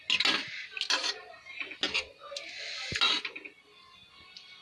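Metal spoon stirring a thick potato-and-paneer curry in a kadhai: clinks and scrapes against the pan about once a second, with the wet sound of the gravy being moved between them.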